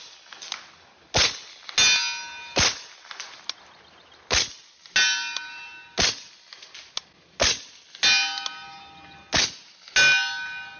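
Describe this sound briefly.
CMMG Banshee .45 ACP pistol firing slow, deliberate single shots, about eight in all.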